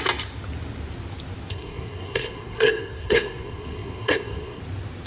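Metal fork clinking and scraping on a ceramic dinner plate while food is scooped up: about six short sharp clinks, two near the start and a cluster in the middle, the loudest almost three seconds in.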